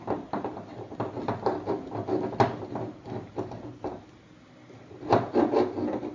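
Hands handling a small plastic robot: a run of light clicks and rubbing as a soft adhesive cushion pad is fitted and pressed onto its plastic foot plate, a short lull, then more rubbing ending in a sharper click.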